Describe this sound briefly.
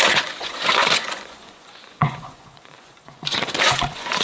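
A stick raked and scraped against a conifer's trunk and dead lower branches.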